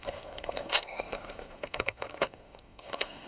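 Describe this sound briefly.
Light static from a vintage AM/FM cassette-recorder radio.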